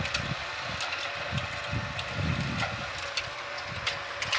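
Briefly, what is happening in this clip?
Tractor engine and the manure spreader it pulls running steadily while spreading cattle manure, slowly fading as the rig moves away, with scattered clicks.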